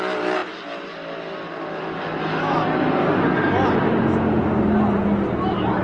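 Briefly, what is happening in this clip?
Two alcohol-burning Top Alcohol Funny Car drag racers launching and running at full throttle down the strip.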